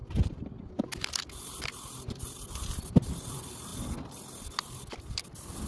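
Plastikote aerosol spray paint can hissing in a steady spray. The spray starts about one and a half seconds in, after a few sharp knocks and clicks.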